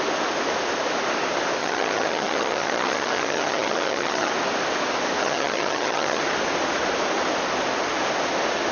E 49th St, New York, NY, USA - Waterfall at 100 UN Plaza
Sounds of the artificial waterfall located at 100 UN Plaza.